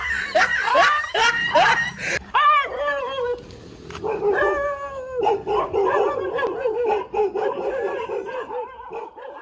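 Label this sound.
dog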